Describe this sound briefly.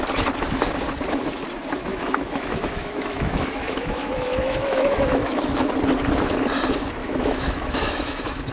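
Electric mountain bike rolling down a loose, rocky trail: tyres crunching over stones, with the frame and parts rattling on every small impact.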